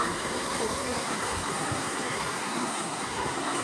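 Shallow stream rushing steadily over rocks and small riffles, a continuous even wash of water noise.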